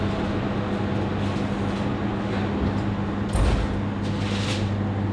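Steady hum of a professional kitchen's ventilation. About three and a half seconds in comes a sharp metallic clunk as the combi oven door is opened, and a second later a short scrape as a baking tray is slid out.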